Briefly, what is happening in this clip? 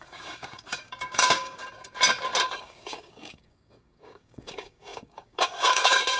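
Metal kennel frame bars clanking and rattling against each other as they are lifted out of their box and set down on concrete, in three bouts of clatter with a metallic ring.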